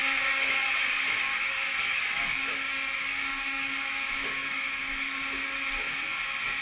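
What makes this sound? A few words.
mechanical hum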